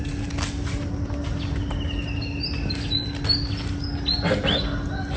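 Several birds chirping and whistling faintly, with short calls and quick downward-sweeping notes over a steady low hum and background noise.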